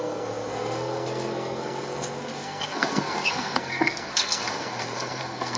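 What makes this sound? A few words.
4WD vehicle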